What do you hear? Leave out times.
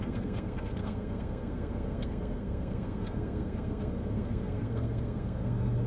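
Close-up chewing of a sub sandwich, with small irregular clicks from the mouth and food. Under it runs a steady low hum inside the car.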